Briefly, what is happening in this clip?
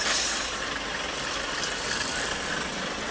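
A heavy vehicle's engine running steadily.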